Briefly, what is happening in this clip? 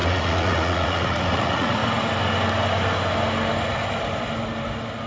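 Scania P 280 refuse truck's five-cylinder diesel engine running as the truck drives slowly past, growing louder as it nears.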